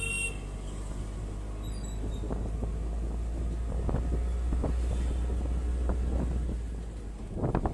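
Road noise from inside a moving vehicle: a steady low engine and tyre rumble with wind on the microphone and scattered rattles and knocks. A truck passes close alongside near the end, bringing a louder burst of knocks and rumble.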